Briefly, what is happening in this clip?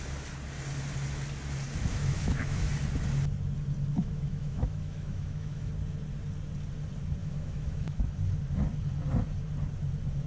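Fishing boat's engine running steadily while underway, a low hum under the rush of wind and water.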